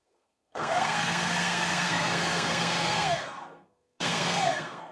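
Food processor motor starting up and running steadily for about two and a half seconds, then winding down, followed by a second short pulse that spins down. It is mixing flour, butter and water into shortcrust pastry dough.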